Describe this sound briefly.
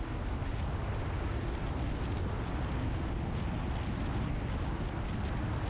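Steady rush of airflow buffeting the microphone of a camera mounted on a Duo Discus glider's wing in flight.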